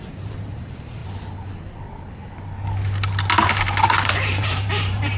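African elephant moving through long grass close up: crackling, rustling and crunching of grass that starts about halfway through, over a faint steady low hum.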